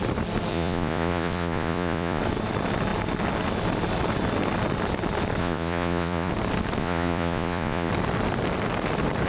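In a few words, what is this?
drone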